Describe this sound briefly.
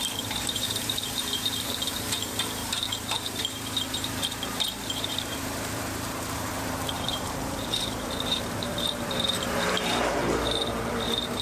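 Metal takoyaki picks clicking and scraping rapidly against a takoyaki griddle as the balls are flipped.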